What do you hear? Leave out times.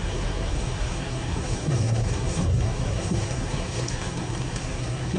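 Rain pattering on a car's roof and windshield, heard from inside the car as a steady hiss, with a few low rumbles coming and going.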